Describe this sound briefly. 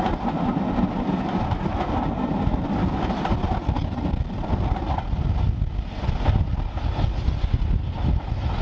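Steam-hauled passenger train passing: the coaches rumble by on the rails with a run of fast, even beats, and the steam locomotive works ahead as it draws away.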